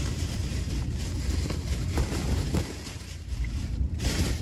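Low room hum and background noise with scattered faint rustles, a single sharp click about two seconds in, and a brief rush of noise near the end.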